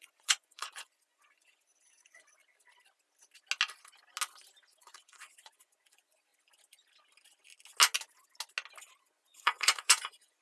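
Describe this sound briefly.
Small wooden boards being handled and fitted together on a wooden workbench while a box is assembled.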